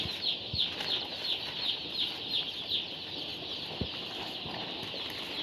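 A crowd of day-old brown cockerel chicks peeping: a steady stream of short, falling high chirps, several each second.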